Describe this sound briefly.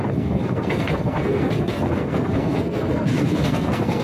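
Moving express passenger train heard from the coach doorway: the steady rumble of wheels on rails, with clickety-clack over the rail joints.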